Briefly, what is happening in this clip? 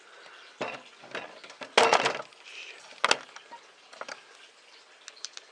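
A few sharp knocks and rustles.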